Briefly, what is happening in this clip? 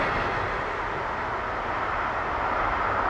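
A train passing close by on the track: a steady rumble of wheels on rail with rapid clattering over the rail joints, and whining tones that slide in pitch.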